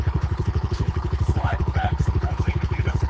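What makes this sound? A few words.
ATV engine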